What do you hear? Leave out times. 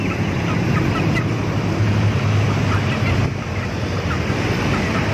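Traffic and road noise heard from a moving car: a steady low rumble with many short, high chirps over it.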